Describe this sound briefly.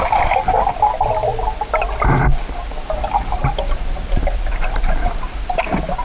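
Muffled underwater sound picked up by an action camera in its waterproof housing on a hand-held pole: a low steady rumble with scattered sharp clicks and knocks.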